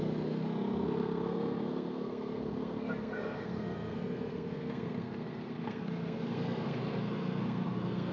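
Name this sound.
rooster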